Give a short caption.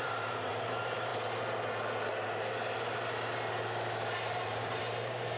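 Diesel engine and hydraulics of a wheeled feller buncher running steadily under load as it works through a bamboo stand, a constant drone with a few faint crackles now and then.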